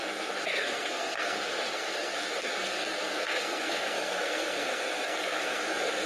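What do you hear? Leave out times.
Steady rush of stream water flowing over rocks, with a few short, sharp knocks here and there.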